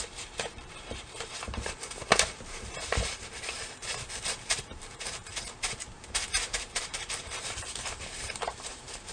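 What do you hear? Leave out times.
Paper and fabric being handled and rubbed on a craft mat while its edges are inked.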